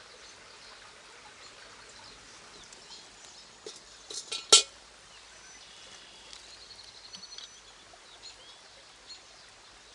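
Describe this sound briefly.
Forest stream ambience: a soft steady wash of running water with birds chirping and small clicks of food and utensils being handled.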